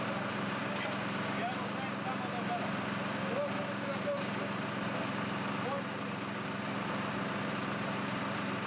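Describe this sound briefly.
Small petrol engine of a portable water pump running steadily at constant speed, pumping muddy water out of a flooded excavation for a broken water main.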